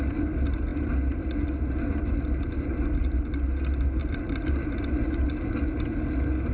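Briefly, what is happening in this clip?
Loud, steady rumble of riding along a road: wind on the microphone mixed with road and vehicle noise, keeping an even level with no sharp events.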